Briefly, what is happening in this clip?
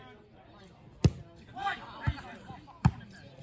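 Football being kicked on a grass pitch: sharp thuds of boot on ball.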